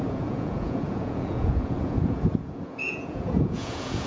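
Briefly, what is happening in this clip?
Izukyu Kinme Train (2100-series electric train) standing at the platform, its onboard equipment giving a steady hum and hiss.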